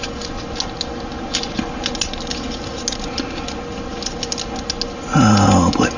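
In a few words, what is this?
plastic parts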